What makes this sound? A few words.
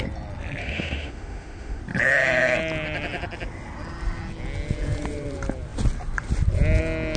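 sheep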